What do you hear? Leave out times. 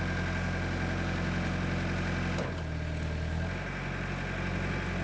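Terex TX5519 telehandler's diesel engine running steadily under hydraulic load while the telescopic boom lifts logs high and lowers them.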